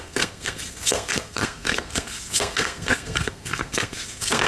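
A deck of tarot cards being shuffled by hand: a steady run of quick, crisp card slaps and riffles, about three or four a second.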